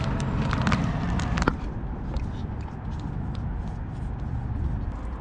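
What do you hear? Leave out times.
Plastic bag of fish fry breading mix crinkling as it is shaken and poured onto paper plates, over a low rumble of wind on the microphone.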